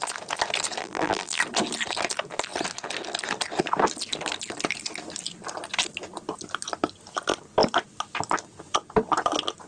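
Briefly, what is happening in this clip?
Close-miked wet chewing and lip smacking of a mouthful of chocolate crepe cake with cream, a dense run of small sticky clicks.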